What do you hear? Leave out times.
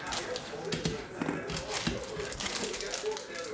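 A foil trading-card pack wrapper crinkling and tearing as it is pulled from the box and ripped open by hand.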